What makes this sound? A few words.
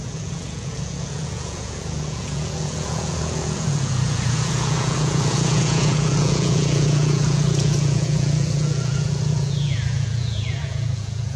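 engine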